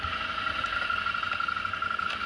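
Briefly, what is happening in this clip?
ATV engine running under load through deep snow, its pitch rising and falling with the throttle, over a steady high tone.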